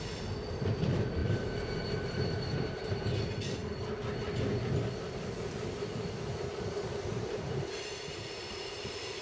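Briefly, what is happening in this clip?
Trains on steel rails.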